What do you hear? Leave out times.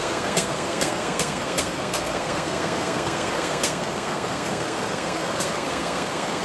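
Steady rain, heard from under a fabric canopy as a constant even hiss.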